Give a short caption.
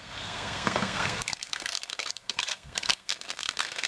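Plastic wrapping crinkling and tearing as it is peeled off a large plastic toy teacup, in irregular crackles.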